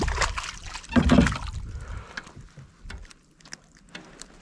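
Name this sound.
fish splashing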